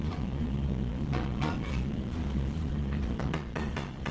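Kitchen scissors snipping sheets of leaf gelatin: a couple of sharp clicks about one and a half seconds in, then a quicker run of snips near the end, over a steady low hum.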